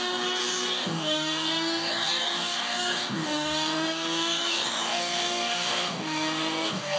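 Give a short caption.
BMW E30 doing a burnout: the engine held at high revs while the rear tyres squeal.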